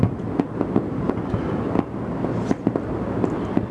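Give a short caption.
Fireworks display: a continuous barrage of many overlapping shell bursts, the bangs running together into a low rumble with sharper cracks standing out.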